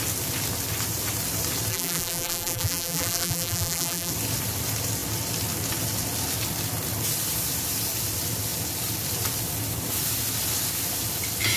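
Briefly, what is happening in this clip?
Beef strips sizzling steadily as they sear in hot oil in a nonstick frying pan.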